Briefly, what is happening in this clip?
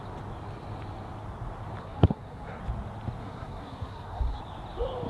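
Open-air ambience.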